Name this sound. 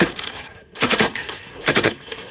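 machine gun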